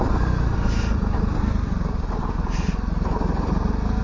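Honda CRF300 Rally's single-cylinder four-stroke engine running steadily as the motorcycle is ridden, heard from on the bike under a heavy low rumble of wind noise.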